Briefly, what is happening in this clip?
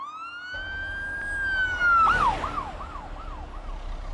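Emergency-vehicle siren fading in.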